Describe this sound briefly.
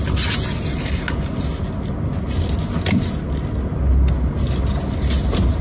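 Steady low background hum while a precision screwdriver works on a phone's screws.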